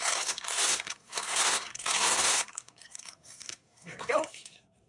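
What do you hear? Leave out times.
Brown kraft paper being crumpled and torn by hand.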